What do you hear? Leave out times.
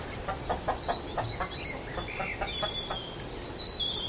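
Domestic hens clucking in several stretches of rapid, low clucks, with small birds chirping high throughout.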